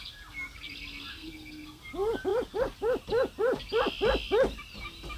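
Greater prairie-chickens calling on their display ground. A few faint low hoots come first. About halfway through, a quick run of about ten short rising-and-falling calls follows at about four a second.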